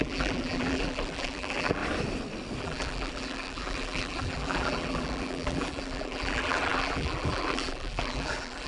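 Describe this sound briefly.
Mountain bike riding down a dirt trail: a steady rushing noise of wind and rolling tyres, with frequent rattles and knocks as the bike goes over bumps.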